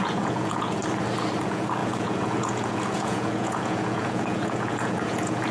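Keurig single-serve coffee maker brewing a large cup: a steady hum with bubbling and gurgling as hot coffee streams from the spout into a mug.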